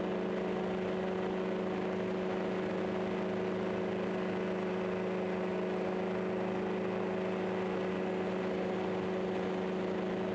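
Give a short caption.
Camera drone's motors and propellers giving a steady, unchanging hum with several pitched tones, as when it hovers or cruises.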